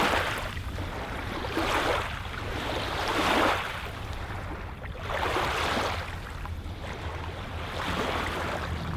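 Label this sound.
lapping waves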